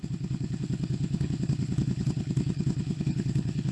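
Honda VTZ250's liquid-cooled 250 cc V-twin idling steadily, with an even low pulsing exhaust beat.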